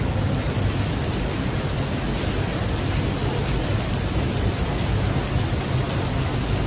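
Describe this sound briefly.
Steady heavy rain.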